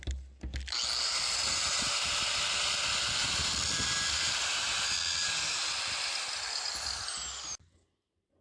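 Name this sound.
angle grinder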